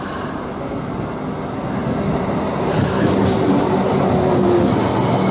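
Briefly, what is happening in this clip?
Hong Kong MTR Light Rail cars: one stands humming at the platform while another runs in on the next track, steel wheels squealing at moments as it rolls and stops.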